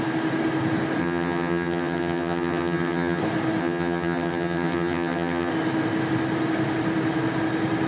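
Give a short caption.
Steady cockpit noise of a Cessna Citation Excel taxiing: the hum of its twin turbofan engines and the cabin air system. A constant low-pitched tone runs over the noise, with a fainter higher whine.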